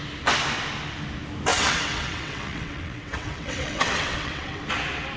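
Hockey play in a rink: about five sharp knocks from sticks, puck and boards, each trailing off in a hissing echo that lasts about a second.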